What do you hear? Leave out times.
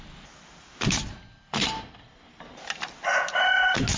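DeWalt pneumatic coil nailer firing six nails into a wooden trim board, each shot a sharp bang, roughly in pairs.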